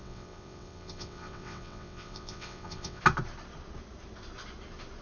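Scattered light clicks of a computer keyboard and mouse as software settings are changed, with one louder tap about three seconds in.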